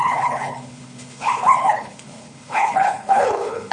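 Four short, high-pitched whimpering cries with brief pauses between them.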